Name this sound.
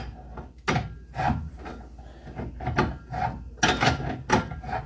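wrench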